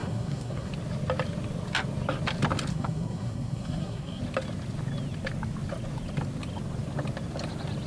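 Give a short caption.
Scattered clicks and scrapes of a ladle against a clay pot and a small bowl as cooked rice is served out, over a steady low hum.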